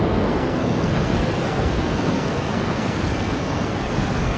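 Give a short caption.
Fast mountain river rushing over rapids and stones, a steady rush of white water.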